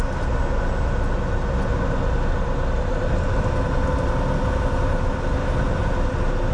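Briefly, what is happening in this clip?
Semi-truck under way: a steady engine drone with a few held tones over a deep road rumble, unchanging throughout.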